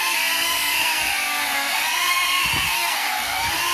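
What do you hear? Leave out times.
Small ducted FPV quadcopter flying on broken propellers, its motors whining and wavering in pitch as the throttle changes.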